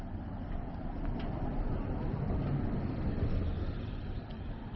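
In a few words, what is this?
motor vehicle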